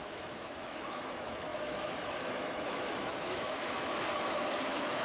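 Double-deck Ouigo TGV high-speed train rolling into the station along the platform: a steady rumble with a thin, high squeal that comes and goes.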